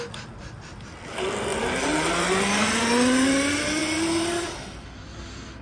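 Electric e-bike drive, a 72-volt go-kart motor on a bicycle, whining steadily upward in pitch for about three seconds as the bike accelerates, then fading away.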